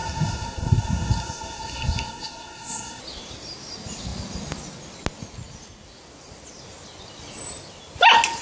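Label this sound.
dog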